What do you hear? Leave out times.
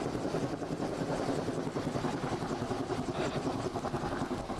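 Search-and-rescue helicopter hovering overhead: a steady, loud rotor and engine noise with a fast, even rotor chop that does not change.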